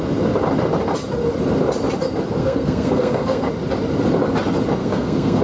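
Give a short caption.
Loaded narrow-gauge grain hopper wagons rolling past, with a steady rumble and wheels clattering over the rail joints, and a few short high wheel squeals. The sound eases slightly as the last wagons go by.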